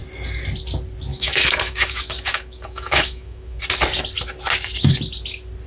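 Glue stick rubbed in faint scraping strokes over a thin old book page, several strokes at irregular intervals.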